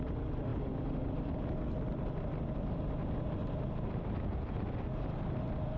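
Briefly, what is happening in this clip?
Motorcycle running steadily while riding on the road, with engine and road noise that holds even throughout and a steady whine in it.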